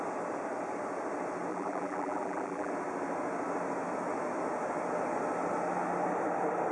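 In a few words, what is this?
electric locomotive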